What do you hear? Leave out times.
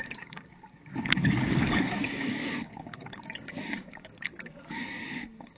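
A scuba diver's regulator breathing underwater.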